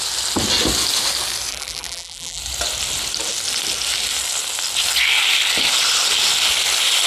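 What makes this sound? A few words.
frying fish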